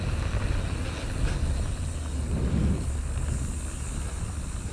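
Mountain bike rolling down a dirt trail: low wind rumble on the microphone and steady hiss of tyres on dirt, with a few light clicks near the end.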